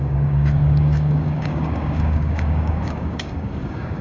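Ferrocerium fire steel scraped with its striker in about ten quick, uneven strokes, throwing sparks onto Vaseline-soaked cotton wool to light a wood-gas camping stove. A low steady hum sits underneath, fading after about two seconds.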